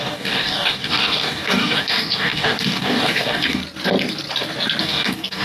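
Stone pestle grinding peanuts and palm sugar into rujak seasoning in a stone mortar (cobek, ulekan): irregular scraping and crunching with small clicks. One sharper knock about four seconds in.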